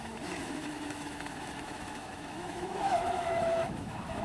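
Electric motor of a large-scale RC race boat (540 kv, on a 10-cell LiPo) whining as the boat runs at speed, with the hiss of water spray from the hull. The pitch shifts with throttle, and the sound gets louder with a higher whine about three seconds in.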